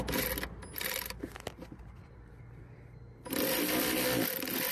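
A cordless electric ratchet fitted with a socket, its motor running in one continuous whir for about two seconds from a little over three seconds in. Before that come a few light clicks and knocks from the tool being handled.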